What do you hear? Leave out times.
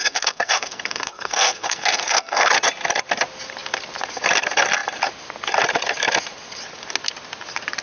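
Irregular clattering, knocking and rattling as a fuel tank is worked up into position under an SUV.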